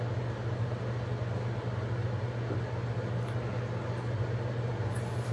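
Steady low electrical or fan-like hum under an even hiss, the room's background noise, with a few faint light clicks midway.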